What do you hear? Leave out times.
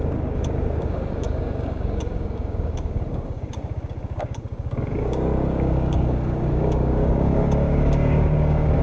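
Single-cylinder engine of a Kymco Downtown 300i scooter running underway.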